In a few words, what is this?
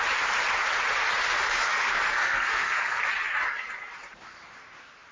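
applause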